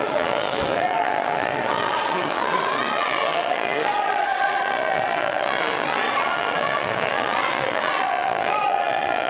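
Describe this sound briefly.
A basketball bouncing on a hardwood gym floor during play, over the steady chatter of a crowd of spectators.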